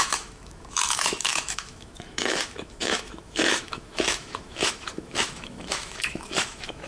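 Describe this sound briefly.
Crunching and chewing sounds close to the microphone: a run of short crisp clicks.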